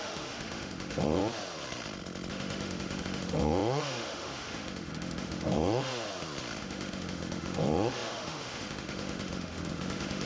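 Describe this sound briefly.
Echo CS-440 two-stroke chainsaw warming up: six quick throttle blips, each revving up and dropping back.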